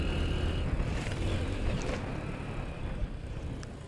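Motorcycle engine running with a steady low hum that slowly gets quieter, and a single sharp click near the end.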